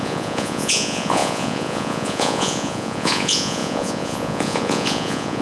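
Tennis rally on a hard court: the ball struck by racquets and bouncing, a sharp hit every second or so.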